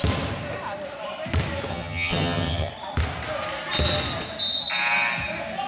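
A basketball bouncing on a hard floor, about five bounces at even spacing under a second apart. A louder sustained tone with overtones sounds near the end.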